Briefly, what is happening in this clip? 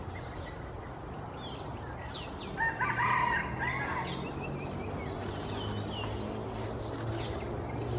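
Wild birds chirping and calling.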